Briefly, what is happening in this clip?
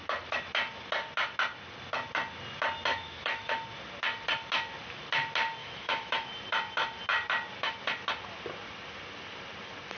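Metal struck on metal while a Piaggio auto-rickshaw engine's crankshaft is being set in its crankcase.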